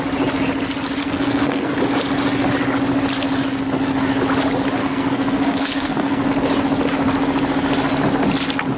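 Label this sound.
boat engine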